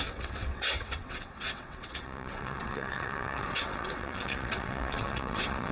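Irregular metallic clicks and knocks from solar panel mounting clamps being fixed with a cordless drill-driver, with one sharper clack about a second in.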